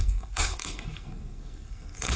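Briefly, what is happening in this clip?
Clear plastic shrink wrap being torn and peeled off an iPhone 12 box, heard as an irregular series of sharp crinkles and crackles.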